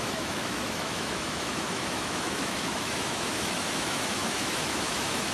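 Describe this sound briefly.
A mountain river rushing over and between boulders: a steady, even rush of water with no breaks.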